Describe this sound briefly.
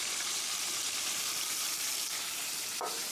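Flour-battered pork steaks deep-frying in a pan of hot oil: a steady sizzle.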